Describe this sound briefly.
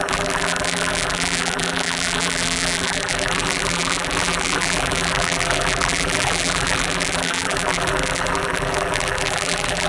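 Onboard sound of an F1600 formula car's four-cylinder racing engine under hard acceleration, heard over heavy wind rush.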